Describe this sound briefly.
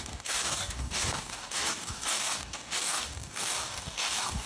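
Footsteps on dry leaf litter: a person walking at a steady pace, each step a short rustle of leaves.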